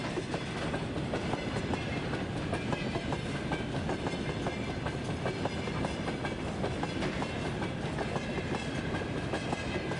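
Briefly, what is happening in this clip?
A freight train of covered hopper wagons rolling past at close range: steady loud rumble of steel wheels on the rails with clickety-clack of the wheelsets over the rail joints, and a thin steady high tone running through it.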